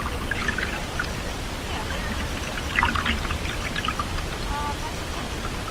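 Light water trickling and dripping around a stand-up paddleboard as it is paddled, with small scattered splashes over a steady low rumble.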